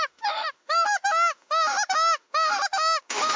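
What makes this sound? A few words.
goose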